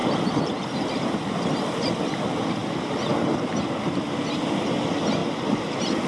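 Small waves lapping and washing on a shallow shore: a steady wash of water.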